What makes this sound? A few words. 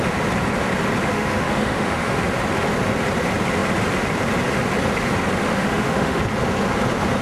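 car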